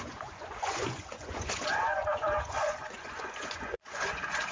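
Low, steady noise of sea water and wind around a small boat, with a brief gap about four seconds in.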